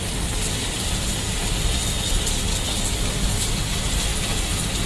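Steady low background noise: a faint low rumble and hiss with no distinct event.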